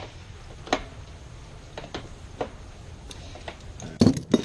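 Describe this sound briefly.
Metal hardware and hand tools clicking and clinking as a flush bolt is worked into the bottom edge of a door.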